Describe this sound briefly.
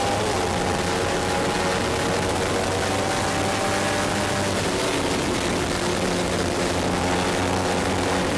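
Kawasaki Ninja 300 race bike's parallel-twin engine running hard, heard onboard over wind rush.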